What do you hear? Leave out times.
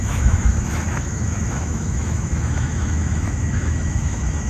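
A steady, high-pitched chorus of crickets.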